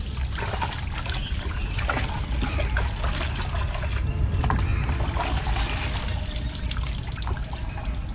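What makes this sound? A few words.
water splashing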